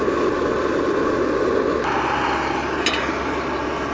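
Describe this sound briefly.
Portable high-output gas camping burner running steadily at full flame under an aluminium pan, a constant rushing noise.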